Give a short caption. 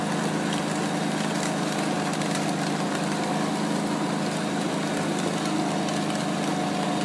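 Small engine running steadily at an even speed. It comes from the vehicle towing a child's toy tractor on a rope over gravel.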